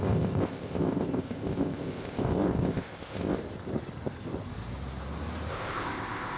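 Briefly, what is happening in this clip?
Motorcycle on the move: wind buffeting the microphone in irregular gusts over the low running of the engine.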